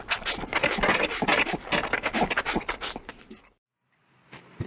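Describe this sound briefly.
A person slurping a mouthful of instant noodles, with continuous wet sucking and many quick smacking and chewing clicks.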